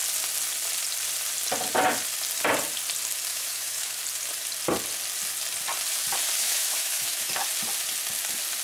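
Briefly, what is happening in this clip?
Chopped scallions, onion and hot pepper hitting hot oil in a frying pan and sizzling.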